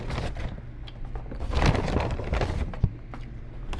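Paper takeout packaging rustling and crackling as it is handled, with a louder burst of rustling about two seconds in.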